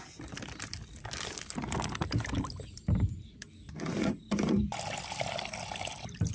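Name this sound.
brush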